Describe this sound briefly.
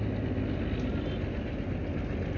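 Tractor and excavator diesel engines running steadily.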